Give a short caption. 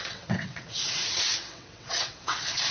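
Rustling and crackling in short, irregular bouts.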